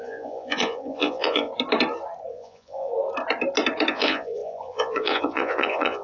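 A metal ladle scooping and pouring braising sauce over roast pork in a stainless steel pot: repeated sharp clinks and knocks of the ladle against the pot, with splashing of the liquid. There is a brief lull about two and a half seconds in.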